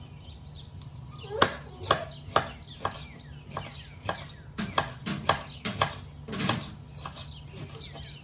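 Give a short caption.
Kitchen knife cutting a red bell pepper on a wooden cutting board.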